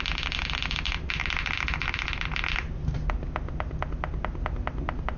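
Fast typing on a Mammoth75 mechanical keyboard with KTT Kang switches, GMK keycaps and a PE film layer under the switches: a quick run of key clacks with a brief pause in the middle. The typing stops about two and a half seconds in, and slower, separate clicks follow a few times a second.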